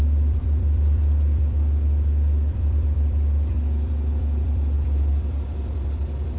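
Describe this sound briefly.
Inside a Caterpillar-engined Denning Phoenix low-floor bus under way.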